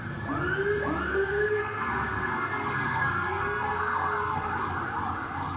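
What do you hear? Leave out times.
Husky and German Shepherd puppies howling together.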